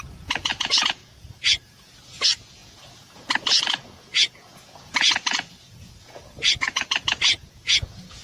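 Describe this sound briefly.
Bird-lure recording of moorhen and snipe calls.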